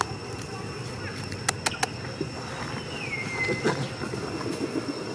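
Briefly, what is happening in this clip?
Steady high-pitched insect drone.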